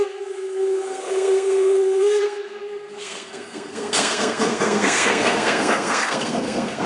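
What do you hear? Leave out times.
Steam whistle of Baldwin 0-6-0 steam locomotive #26 blowing a series of long blasts on one steady pitch.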